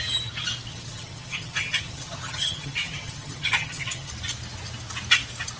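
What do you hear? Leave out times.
Brown-headed cowbirds at a hanging seed feeder: scattered short chips and calls, with a few brief pitched notes, over a steady low hum.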